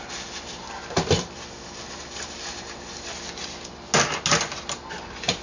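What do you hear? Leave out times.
Small metal brewing fittings clinking and clattering against each other as they are handled and lifted out of a cardboard box, in several short bursts.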